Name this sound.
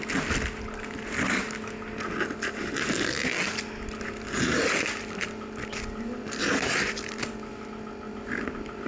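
plastic wrap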